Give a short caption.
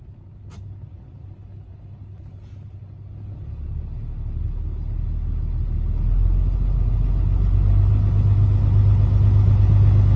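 Heavy vehicle's engine heard from the driver's seat.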